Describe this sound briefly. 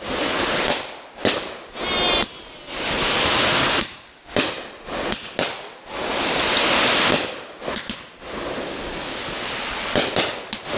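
Aerial fireworks going off.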